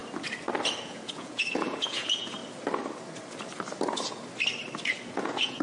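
Tennis rally on a hard court: a serve, then a string of sharp racket-on-ball strikes and ball bounces about once a second, with short high squeaks of tennis shoes on the court between them.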